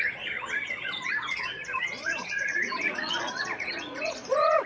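White-rumped shama singing a fast, varied run of whistles and chirps, with other songbirds singing at the same time. A louder pair of low arching whistles comes near the end.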